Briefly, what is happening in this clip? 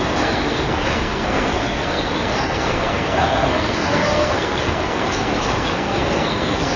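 Steady hiss of light rain falling on tree foliage, with faint, short high chirps of small birds scattered through it.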